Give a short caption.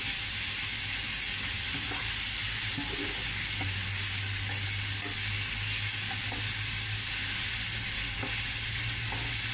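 Pounded cassava leaves and pea eggplants sizzling in a granite-coated wok, stirred with a spatula that scrapes and taps against the pan now and then. A steady low hum runs beneath.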